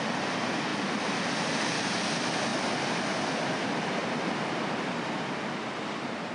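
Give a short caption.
Breaking ocean waves.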